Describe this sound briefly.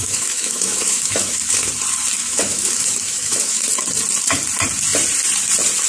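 Eggs sizzling in hot oil in a frying pan as they are stirred and scrambled with a spatula, with a steady high hiss and frequent small taps and scrapes of the spatula on the pan.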